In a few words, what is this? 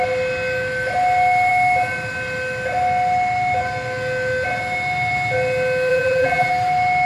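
crossing alarm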